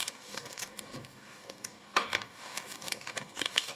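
Hands handling small plastic toy pieces from a Kinder Surprise egg: scattered light clicks and taps, a few about halfway through and a quicker run near the end.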